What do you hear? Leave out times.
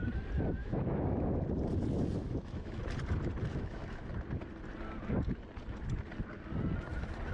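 Wind buffeting the microphone of a mountain bike riding fast down a dirt singletrack, with the tyres rolling over the dirt and the bike rattling and knocking over bumps, plus a few faint short squeaks.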